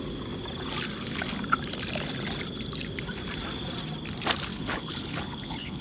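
Water pouring and trickling out of an eel trap tube onto wet grass, with a few light knocks. A steady high insect buzz runs behind it.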